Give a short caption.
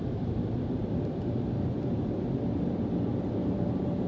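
Automatic car wash air dryer blowers running, a loud steady rush of air heard from inside the car's cabin.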